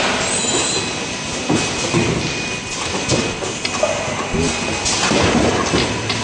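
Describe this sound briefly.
Automatic cup-mask production machine running: a steady machine hum with repeated clacks and hissing bursts from its moving stations.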